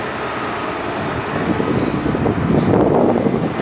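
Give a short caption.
Caterpillar 320D hydraulic excavator's diesel engine running steadily with a thin whine as the machine digs.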